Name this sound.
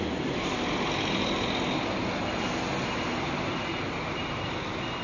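bus engine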